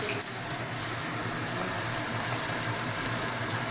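A lentil-batter pakora deep-frying in hot mustard oil in a wok: a steady sizzle with scattered small sharp pops.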